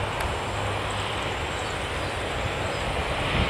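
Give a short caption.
Twin-turboprop ATR airliner on final approach, its engines and propellers giving a steady drone.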